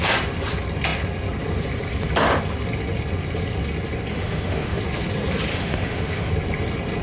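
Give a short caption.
Steady rush of running water.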